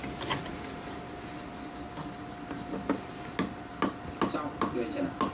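Sharp plastic clicks and taps from a syringe and the parts of an Epson inkjet printer being handled while the printhead is flushed: one click early, then about two a second in the second half, over a faint steady tone.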